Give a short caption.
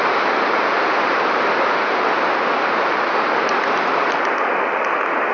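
Steady rush of a mountain waterfall plunging down a rock face, an even noise with no breaks.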